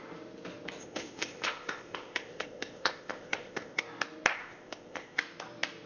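Laptop keyboard being typed on: sharp, separate key clicks, about three or four a second at an uneven pace, over a steady low hum.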